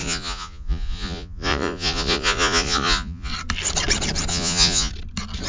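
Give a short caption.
Flat metal hand file rasping back and forth along the steel blade of a grass slasher, sharpening its dull edge.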